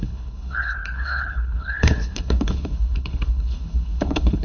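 Typing on a computer keyboard: a scatter of irregular key clicks through the second half, led by one louder thunk, over a low steady hum. About half a second in, a faint held tone sounds for a second and a half.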